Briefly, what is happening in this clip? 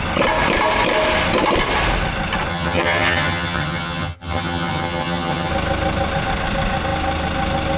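Several sharp knocks in quick succession.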